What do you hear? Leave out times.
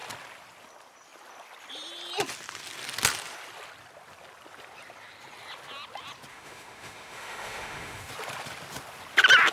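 Small waves washing gently onto a sandy beach, with a toddler's short babbling and cooing sounds and a few light taps scattered through.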